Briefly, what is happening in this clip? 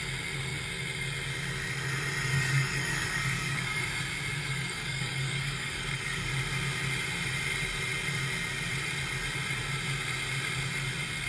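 Two-stroke paramotor engine and propeller running steadily in flight: a constant low drone.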